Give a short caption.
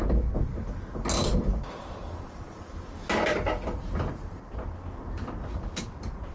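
Seatbelt anchor bolt being tightened with a hand tool into the Land Cruiser FJ40's steel hardtop: scattered metal clicks and knocks.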